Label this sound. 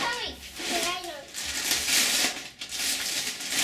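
wrapping paper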